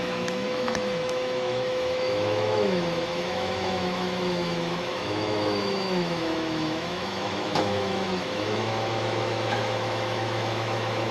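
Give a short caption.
Vacuum cleaner running with a steady motor hum.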